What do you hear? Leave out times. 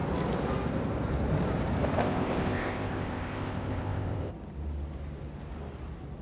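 Street ambience.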